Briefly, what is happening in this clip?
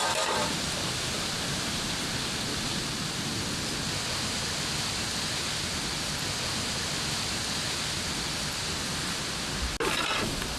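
Metal pot of palmyra fruits in palm-jaggery water boiling over a wood fire, with a steady hiss. Several short clatters break in.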